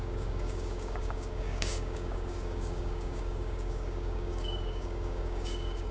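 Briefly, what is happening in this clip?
Handwritten paper cards being shuffled and handled, soft rustling and flicking, over a steady low hum.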